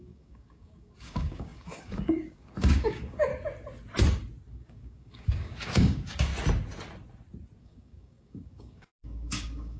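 Thuds and knocks of a cat and a large dog play-fighting on a wooden floor, several of them loud. Near the end a popcorn machine's steady hum starts.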